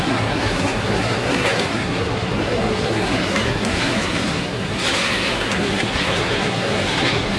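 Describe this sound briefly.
Freight train of hopper and box wagons rolling past: steel wheels running on the rails in a steady rumble, with repeated clacks as the wheels cross rail joints.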